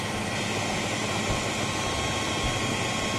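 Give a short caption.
Countertop food processor running steadily with a high motor whine, chopping roasted eggplant, onion, garlic and tahini into a coarse baba ghanoush.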